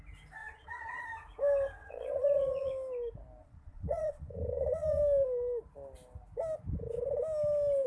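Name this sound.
dove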